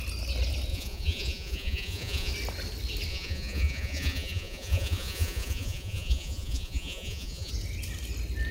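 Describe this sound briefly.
Songbirds calling and singing in a forest.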